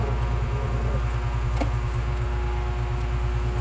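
A steady low machine hum with a constant tone, as from a motor or fan running, with faint wavering squeaks in the first second and a single soft click a little before two seconds in.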